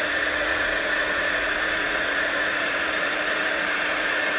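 Craft embossing heat gun running steadily, a constant blowing rush with a steady hum, as it melts black embossing powder.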